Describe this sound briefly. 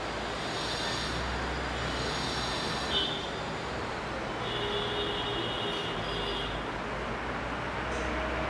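A train passing, its wheels squealing: a rumbling noise that builds and stays loud, with high steady squeals that start and stop several times over it.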